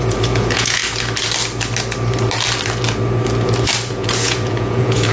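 Sticker sheets and their packaging being handled by hand: scattered rustles and small clicks, the sharpest about three and a half seconds in.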